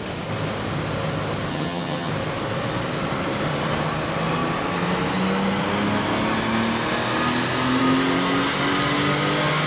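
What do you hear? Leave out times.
BMW G80 M3's S58 twin-turbo straight-six making a full-throttle pull on a rolling-road dyno.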